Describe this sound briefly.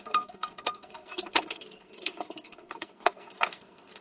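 Rapid, irregular clicking and clattering of hand tools and metal parts as an old benchtop table saw is taken apart to free its motor.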